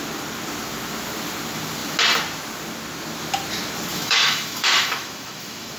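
China teacups and dishes clinking as they are set down and stacked: a sharp clink with a brief ring about two seconds in, a faint tap, then two more clinks close together a little past four seconds.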